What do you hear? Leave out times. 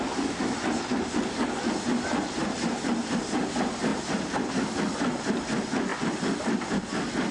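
LNER V2 class No. 4771 Green Arrow, a Gresley three-cylinder 2-6-2 steam locomotive, pulling its train away with a rapid, steady exhaust beat.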